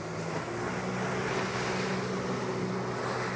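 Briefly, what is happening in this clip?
Personal watercraft engine running hard to drive a flyboard's water jet, its pitch shifting slightly with the throttle, over a steady hiss of rushing water.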